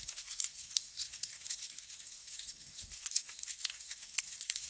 Kalk Bay Harbour, South Africa - Snapping Shrimps
Snapping Shrimps recorded using a Brodan Hydrophone to a Zoom H2n